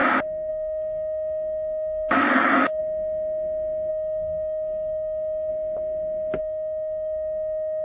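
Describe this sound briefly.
Television static hiss alternating with a steady single-pitch test-pattern tone.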